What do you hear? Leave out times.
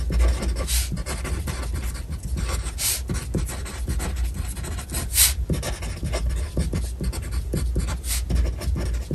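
Permanent marker writing on pattern tracing paper: faint, scratchy strokes in short, irregular spurts as words are written out.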